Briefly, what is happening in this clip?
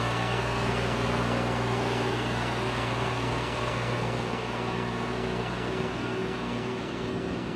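Kubota L2501 compact tractor's three-cylinder diesel engine running steadily as the tractor drives.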